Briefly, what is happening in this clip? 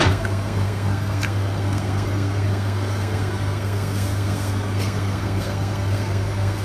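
A steady low machine hum with a few faint clicks and knocks scattered through it.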